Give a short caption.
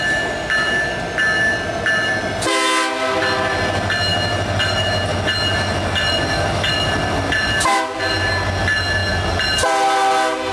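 Union Pacific diesel-electric freight locomotive approaching a grade crossing, sounding its air horn in a series of blasts over a steadily growing engine and wheel rumble. The crossing bell rings steadily underneath.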